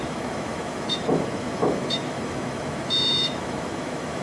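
Diagnosys color dome ERG stimulator chiming three short high beeps about a second apart, then one longer beep: the signal that a flash is coming. Two brief low sounds fall between the later beeps.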